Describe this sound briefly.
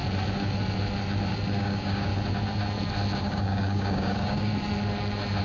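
DJI Phantom 2 quadcopter's four motors and propellers humming steadily as it flies low and descends toward the ground, heard through the camera mounted under it.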